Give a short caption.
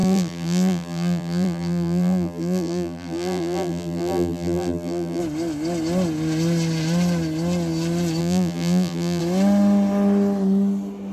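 Dualsky GA8000 electric motor turning a 28-inch Xoar propeller on a 110-inch Extreme Flight Yak 54 aerobatic model plane: a loud propeller drone whose pitch wavers rapidly as the throttle is worked in a nose-up hover.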